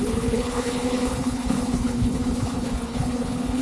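DJI quadcopter drone hovering close by, its propellers giving a steady hum whose pitch wavers slightly, over low, uneven wind rumble on the microphone.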